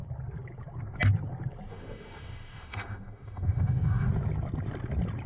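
Underwater sound of a scuba diver's breathing through a camera housing: a low, muffled rumble and gurgle of exhaled bubbles with scattered sharp clicks, growing louder about three and a half seconds in.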